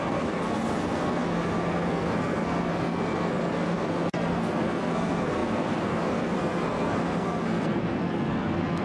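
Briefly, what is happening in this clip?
Fruit-processing plant machinery running with a loud, steady drone and a constant hum.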